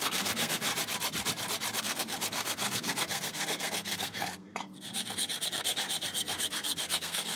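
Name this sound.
hand saw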